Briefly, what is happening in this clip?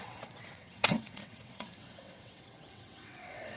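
Steel scissors snipping guava stems.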